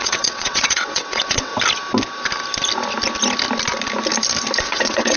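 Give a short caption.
Irregular clicks, knocks and gritty scrapes as a large stone step slab is shifted by hand on a board over steel pipe rollers on a tile floor, with a faint steady high hum underneath.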